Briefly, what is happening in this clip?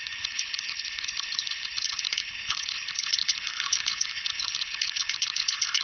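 Ratchet pawl clicking in short strokes as the ratchet drives a forcing sleeve that presses a timing-chain sprocket onto a Cadillac 472 V8's crankshaft.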